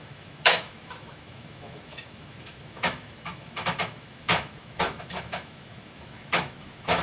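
Kitchen utensils and containers knocking and clicking on the counter while food is handled: about eight sharp, irregular knocks, the loudest about a second in.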